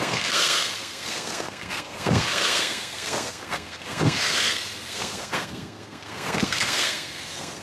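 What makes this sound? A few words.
rake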